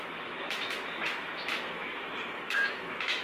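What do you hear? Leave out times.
Steady hiss from a two-burner gas stove.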